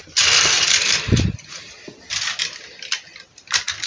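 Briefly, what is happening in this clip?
Plastic Plarail toy train cars being handled and set down on plastic track: scraping, rustling and clicks of plastic on plastic.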